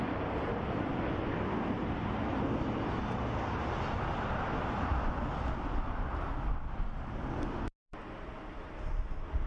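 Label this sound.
jet airliner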